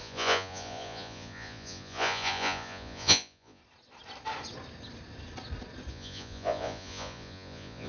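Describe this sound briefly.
Pieces of thin cut steel sheet clinking and clattering as they are handled and laid down on a worktable, with a ferrite ring magnet from an old speaker set down among them.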